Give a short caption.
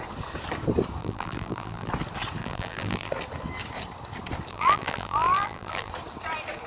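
A horse's hoofbeats on the soft sand footing of a dressage arena, a steady run of muffled strikes as it works around the ring.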